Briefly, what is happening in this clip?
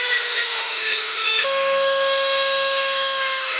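Dremel rotary tool grinding into the turbo's exhaust housing, porting out the wastegate flap hole.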